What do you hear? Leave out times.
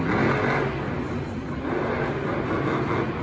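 Monster truck engine revving up several times over a steady running note as the truck drives across the dirt arena floor.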